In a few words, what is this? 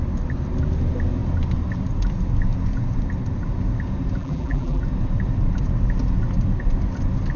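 car interior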